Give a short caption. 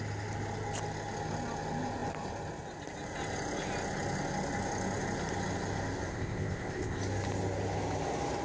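Ikarus 280 articulated bus's diesel engine running, heard from inside the bus.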